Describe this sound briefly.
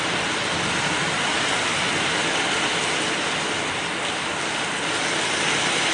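Heavy rain pouring down steadily, a continuous even hiss that neither stops nor changes much.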